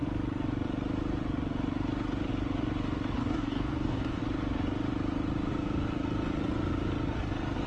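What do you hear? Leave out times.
KTM dirt bike engine running under way, its note rising and falling with the throttle.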